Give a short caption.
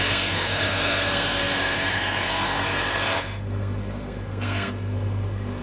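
Electric bench buffer running with a steady motor hum while a metal vice part is pressed against its spinning cotton buffing mop, making a dense rushing hiss.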